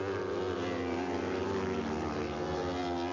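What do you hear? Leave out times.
Several autocross sprint car buggies racing past, their engines revving high and rising and falling in pitch as they accelerate and pass.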